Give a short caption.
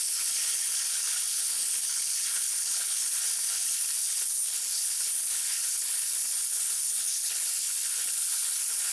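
Handheld plasma cutter slicing through 3/16-inch steel plate: a steady hiss from the cutting arc and air jet.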